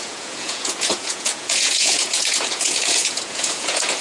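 Paper packaging rustling and crinkling while the strings tied around it are cut off with a razor knife, with several sharp clicks and snips.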